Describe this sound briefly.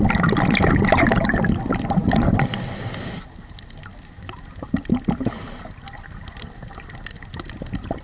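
Underwater sound of a scuba diver breathing through a regulator.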